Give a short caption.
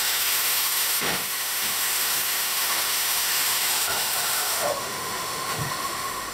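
Food dropped into a hot frying pan, starting a loud sizzle at once that runs on steadily while the pan is shaken and tossed over the gas flame. A few light knocks of the pan come through.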